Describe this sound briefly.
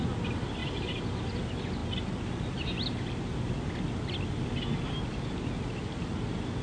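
Wild birds calling over a steady outdoor background, with scattered high chirps.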